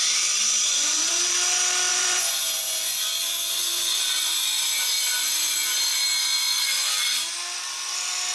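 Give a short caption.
Angle grinder rigged as a mini circular saw, fitted with a 115 mm blade, cutting a wooden board.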